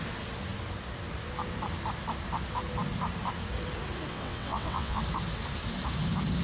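Young hens clucking: short notes repeated about four or five times a second, in one longer run, then a quicker short run, then two last clucks.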